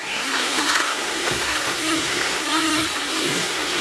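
Handheld electric mixer running with its beaters in thick chocolate chip cookie dough. It starts suddenly, its motor tone rises briefly as it comes up to speed, then runs steadily.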